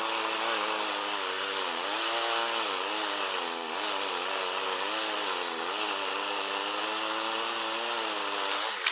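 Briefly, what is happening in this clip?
Two-stroke chainsaw running at a distance while cutting willow branches, its engine pitch dipping and rising as the chain loads and frees.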